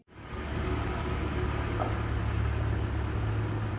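Steady city street noise with a low traffic rumble, starting just after a brief dropout about a quarter second in.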